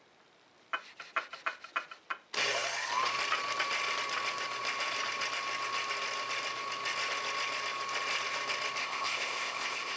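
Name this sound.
lathe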